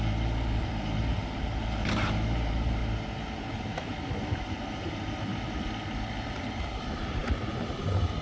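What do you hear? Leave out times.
John Deere compact tractor's diesel engine running under load as its front loader lifts, the engine note swelling and easing as it works.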